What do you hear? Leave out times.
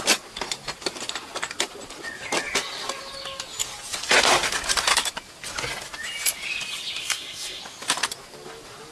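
Fishing gear being unpacked by hand: scattered clicks and knocks of rod sections and spinning reels and the rustle of a fabric backpack.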